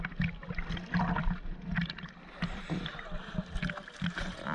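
Choppy sea water splashing and slapping irregularly against an action camera held at the surface by a swimmer, with water gurgling around it. A steady low hum runs underneath.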